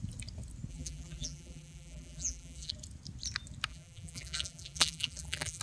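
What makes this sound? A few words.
chewing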